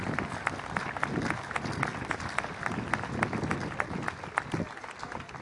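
Crowd applauding, a dense patter of many hands clapping that thins out and quietens near the end.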